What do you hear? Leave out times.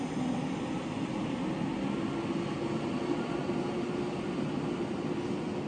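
Subway train pulling out of an underground station, its electric traction motors giving a whine that slowly rises in pitch as it accelerates.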